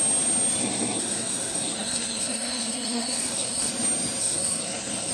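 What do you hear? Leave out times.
Turbine helicopter in flight: a steady rush of engine and rotor noise, with a high turbine whine that climbs slowly in pitch and a steady high whistle above it.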